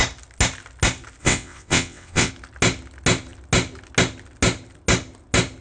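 Hammer blows on a drift driving a tight kingpin out of a Citroën 2CV front suspension arm: steady, evenly spaced metal-on-metal strikes, about two a second, each a sharp crack with a brief ring.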